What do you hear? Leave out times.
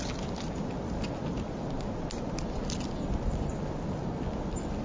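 Squirrel gnawing and cracking nut shells: faint scattered clicks and crunches.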